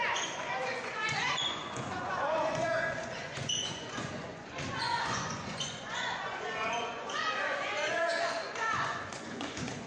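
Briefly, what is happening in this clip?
Basketball being dribbled and bounced on a hardwood gym floor during game play.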